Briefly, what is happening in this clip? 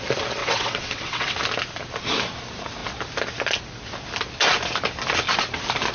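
Plastic packaging crinkling and rustling as it is handled.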